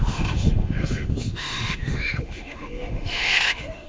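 Alexandrine parakeet calling in flight with short, harsh squawks, mixed with children's voices.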